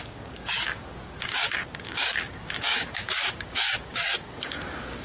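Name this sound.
spray can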